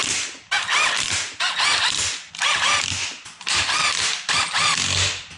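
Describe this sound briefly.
Cordless power driver with a socket extension undoing the rear cover bolts of a Nissan R200 differential. It runs in a string of short whirring bursts, one bolt after another, with the motor spinning up and down in each.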